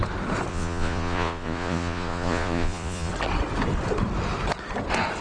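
Wind rumbling on the microphone over a steady wash of sea and boat noise, with a few knocks.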